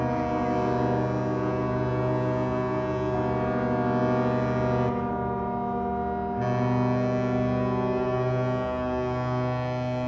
Port of Piraeus - Ships Horns Concert for Epiphany
Ship Horn Tuning.
For the Epiphany, boat make sounds their horn at the same time in the port of Athens, Greece.
Recorded by a AB stereo setup B&K 4006 in Cinela Leonard windscreen
Sound Devices 633 recorder
Recorded on 6th of january 2017 in Pyraeus Port
Αποκεντρωμένη Διοίκηση Αττικής, Ελλάδα